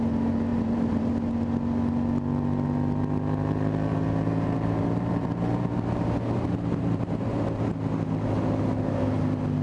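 Yamaha motorcycle engine running under way, heard from on board the bike, with wind rush over the microphone. The engine note is steady, with a gentle rise in pitch around the middle.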